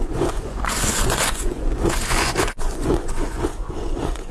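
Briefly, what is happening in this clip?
Close-miked crunching and chewing of shaved ice, many sharp, irregular crunches following one after another.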